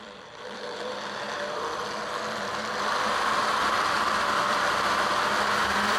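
Electric drill running with a twist bit boring into a wooden board, the cutting noise growing louder as the bit goes deeper, loudest from about two and a half seconds in. It breaks off briefly near the end.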